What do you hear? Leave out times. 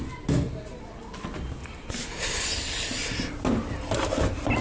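Kitchen handling noises: a run of sharp knocks and clatters.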